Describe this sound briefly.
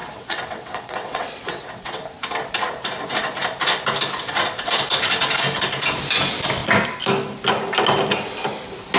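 Hand wrench working a hydraulic fitting on a snow plow's lift cylinder: a run of sharp, ringing metal clinks and scrapes as the fitting is turned and tightened.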